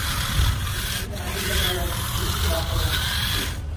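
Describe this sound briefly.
Rubber tyres on a small four-wheel robot car, driven by BO plastic gear motors, rubbing and scrubbing across a plywood sheet as the car turns.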